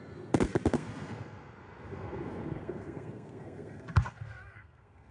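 Aerial fireworks bursting: a quick cluster of about four sharp bangs about half a second in, then one more loud bang a few seconds later.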